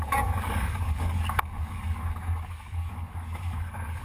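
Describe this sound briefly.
Solo sailing dinghy underway in strong wind: steady low wind rumble buffeting the GoPro microphone, with water rushing and splashing against the hull.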